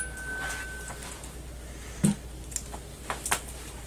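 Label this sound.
air horn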